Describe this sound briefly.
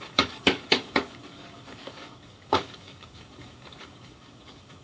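Hands patting and pressing a slab of croissant dough with margarine sealed inside against a countertop, making a series of soft slaps and sharp taps.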